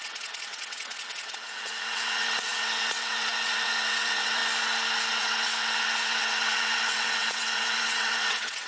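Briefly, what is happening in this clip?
CNC hair-brush-making machine running with a dense, rapid mechanical clatter.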